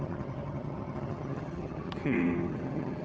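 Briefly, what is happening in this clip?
Honda scooter's small engine running steadily at low speed.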